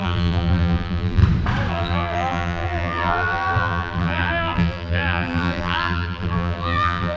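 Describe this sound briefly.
Volleyball play on a hardwood gym floor: the ball being struck and bouncing several times.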